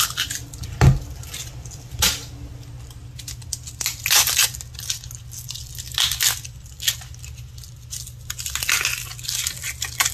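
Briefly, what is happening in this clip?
Dry red onion skin being peeled off by hand, crackling and tearing in irregular bursts.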